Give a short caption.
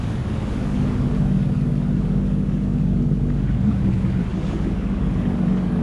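Personal watercraft (jet ski) engine running under way.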